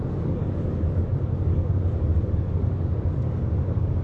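Steady low rumble of a car driving at motorway speed, heard from inside the cabin: tyre and engine noise.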